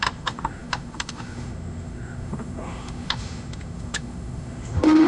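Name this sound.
impact wrench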